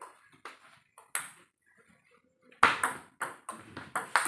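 Table tennis ball clicking sharply back and forth off the bats and the table in a fast rally that starts about three seconds in. Before it there are only a few faint taps.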